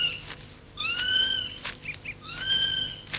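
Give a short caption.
Forest birds calling.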